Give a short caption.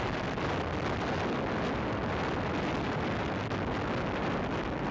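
Strong wind buffeting the microphone, mixed with sea water rushing and splashing along the hull of a cargo barge under way in choppy water.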